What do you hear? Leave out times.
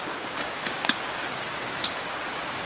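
Camp cooking at a small wood-burning twig stove.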